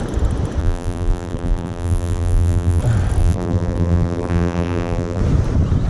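Wind buffeting the microphone in a heavy, steady low rumble, with the wash of surf behind it.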